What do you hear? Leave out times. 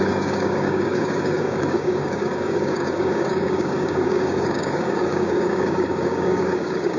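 Car driving along: steady engine, tyre and wind noise, the engine note slowly rising as it gathers speed.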